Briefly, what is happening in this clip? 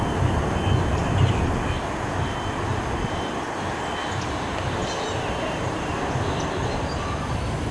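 Steady outdoor ambient noise: a low, unevenly pulsing rumble under a hiss, with no single clear source.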